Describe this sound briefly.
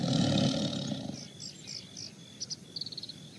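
Tigers growling during a play-fight.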